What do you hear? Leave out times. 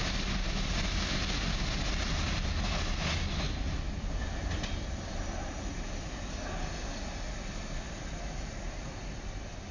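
Empty ore gondola cars of a freight train rolling past on the rails, their wheels giving a steady loud running noise.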